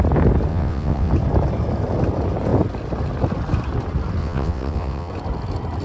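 Wind buffeting the microphone: a gusty, rumbling noise, strongest at the start and easing slightly after about a second.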